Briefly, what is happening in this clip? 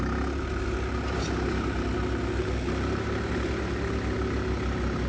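Swaraj 735 FE tractor's diesel engine working hard under load in deep sand.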